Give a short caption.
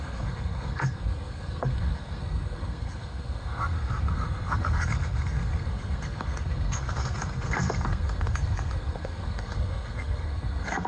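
Knife cutting vegetables on a chopping board: irregular taps and clicks of the blade.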